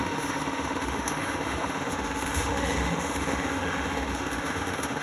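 Steady mechanical hum of a motor running, a continuous low drone.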